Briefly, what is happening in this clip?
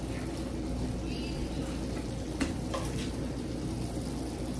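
A spoon scraping and tapping as it scoops rice-and-ground-meat filling from a skillet and packs it into bell peppers: a handful of short, irregular clicks. Under them runs a faint steady sizzle from the hot skillet.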